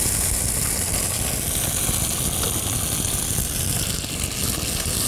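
An egg frying in hot oil in a frying pan: steady sizzling with scattered crackling pops, over a low rumble.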